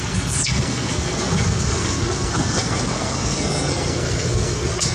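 Wind buffeting the microphone, a steady low rumble. About half a second in, a short high squeak slides sharply downward, with a fainter one later.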